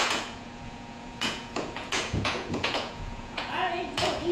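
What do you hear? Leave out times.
Air hockey game: the plastic puck and mallets clack sharply against each other and the table's rails, about a dozen knocks at an irregular pace.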